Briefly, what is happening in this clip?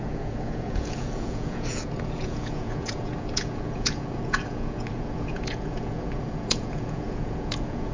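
Close-miked chewing, with scattered sharp cracks and snaps as king crab leg shell is broken apart by hand. A steady low hum runs underneath.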